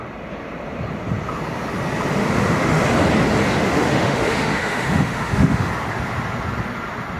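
DB Class 440.2 electric multiple unit passing through at speed: a rush of wheels and air that swells as it nears, peaks as it goes by, then fades as it draws away, with a few short wheel thumps near the tail.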